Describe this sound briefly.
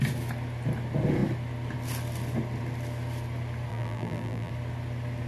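Steady hum of an electric stand fan's motor, with a few sharp clicks and taps of cutlery on a plate.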